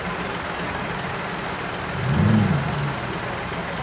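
Modified off-road 4x4's engine running over steady background noise, with one short rev about two seconds in that rises and falls in pitch.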